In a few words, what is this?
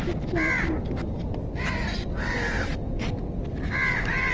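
crow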